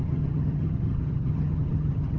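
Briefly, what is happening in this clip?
Yamaha V Star 1300's V-twin engine running steadily at cruising speed.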